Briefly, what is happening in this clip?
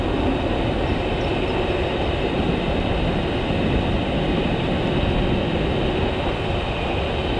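Steady wind rushing over the microphone with road noise from a Dualtron Spider electric scooter riding at speed on an asphalt path. The rush is heaviest in the low end and continues without a break.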